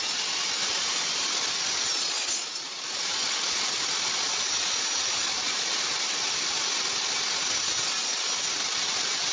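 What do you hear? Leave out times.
Table saw running and cutting wooden hexagon pieces, trimming their edges to an equal size on a hexagon-cutting sled; its high whine dips briefly several times as the blade cuts.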